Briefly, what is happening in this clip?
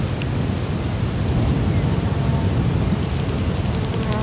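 Buzzing flies and other insects over a steady low outdoor rumble, with a thin continuous high buzz.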